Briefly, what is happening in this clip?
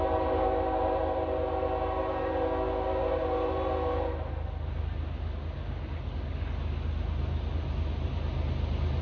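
Locomotive air horn sounding a multi-note chord in the long, long, short, long pattern of a grade-crossing signal, over the low rumble of the passing train. The rumble drops off after the last blast and the sound fades away.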